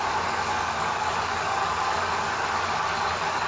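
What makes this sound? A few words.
motorcycle engine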